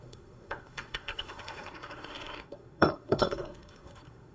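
Oreo cookies dropping and clinking into a glass mason jar, with a quick run of light ticks, then a louder knock about three seconds in and a few smaller knocks after it.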